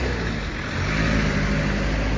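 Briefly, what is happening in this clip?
Street traffic.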